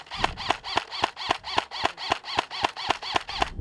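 M4-style airsoft electric rifle (AEG) firing a rapid string of about fourteen semi-automatic shots, nearly four a second, each a sharp snap with a brief whine from the gearbox motor, stopping shortly before the end.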